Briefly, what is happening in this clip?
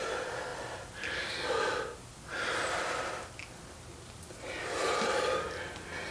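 Heavy breathing from exertion during dumbbell overhead presses.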